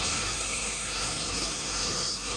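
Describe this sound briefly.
Water running steadily out of a car radiator's bottom outlet as the radiator is flushed through, carrying out rust.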